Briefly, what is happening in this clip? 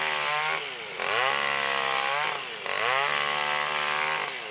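Tractor engine driving a tractor-mounted sugarcane harvester, running hard.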